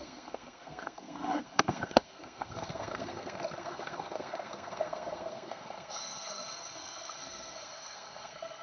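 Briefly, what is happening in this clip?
Scuba diver's breathing heard underwater.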